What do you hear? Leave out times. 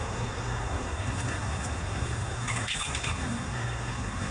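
Steady chirring of insects, crickets or katydids, over a low hum.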